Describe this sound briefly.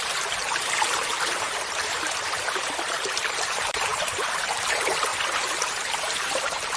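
Shallow stream trickling over rocks, a steady, even rush of water without a break.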